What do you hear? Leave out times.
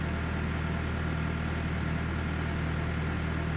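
Diesel engine of a CAT 420E backhoe idling steadily.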